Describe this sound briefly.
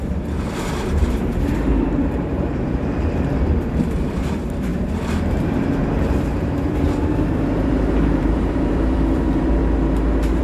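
Cabin sound of an Alexander Dennis Dart single-deck bus on the move: a steady engine drone and road rumble, with occasional knocks from the body.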